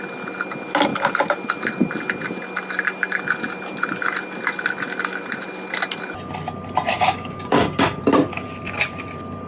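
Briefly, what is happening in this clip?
Cardboard box opened and the plastic parts of a humidifier handled: scattered clicks and knocks of the plastic tank, lid and base being set down on a wooden table.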